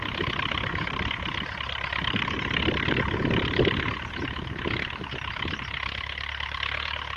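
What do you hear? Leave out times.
MTZ tractor's diesel engine running under load as it pulls a disc plow through the soil.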